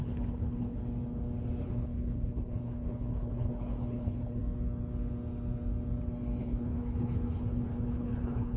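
Steady electrical-mechanical hum with a constant low rumble beneath it: the room tone of a large exhibition hall.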